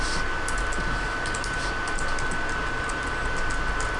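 Computer keyboard keys clicking irregularly as code is typed, faint, over a faint steady high-pitched tone.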